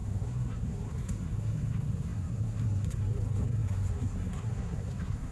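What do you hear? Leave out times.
A steady low hum, with faint clicks and mouth sounds of a person chewing a mouthful of food.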